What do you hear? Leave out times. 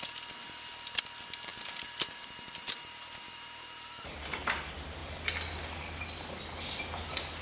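Irregular sharp metal clicks and clinks of a small hand tool undoing the 7 mm nuts on the glow plug power leads of a Ford 1.8 TDCi diesel.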